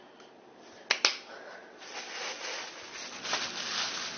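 Two sharp clicks about a second in, then a plastic bag crinkling and rustling as it is handled from about two seconds in.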